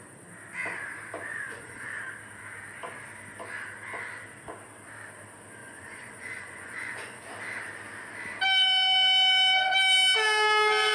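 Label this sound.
train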